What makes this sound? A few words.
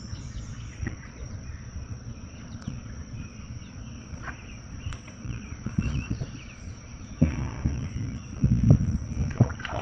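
water splashing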